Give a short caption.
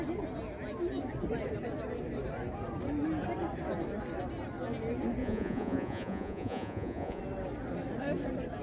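Overlapping, indistinct chatter of many people talking at once, steady throughout, with no single clear voice.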